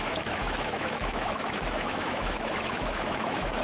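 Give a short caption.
Steady sound of running water, like a flowing stream.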